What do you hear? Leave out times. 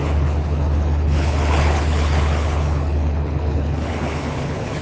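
Steady low engine drone under wind buffeting the microphone, the wind coming and going in gusts.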